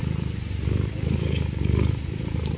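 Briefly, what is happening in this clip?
Domestic cat purring while being stroked.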